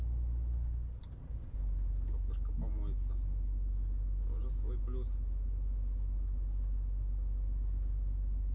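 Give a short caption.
Inside the cab of a Scania S500 truck on the move.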